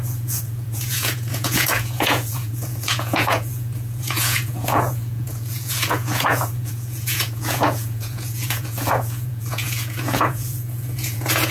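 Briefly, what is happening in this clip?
Pages of a thick encyclopedia being turned by hand: short, irregular paper rustles and flicks, over a steady low hum.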